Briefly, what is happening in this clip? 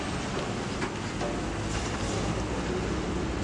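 Street traffic and a truck engine running.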